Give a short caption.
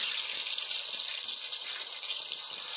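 Marinated lake-fish steaks sizzling as they are laid one by one into hot oil in a large iron kadai, deep-frying.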